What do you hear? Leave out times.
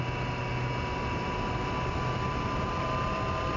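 Vehicle engine running steadily at road speed under heavy wind rush on the microphone.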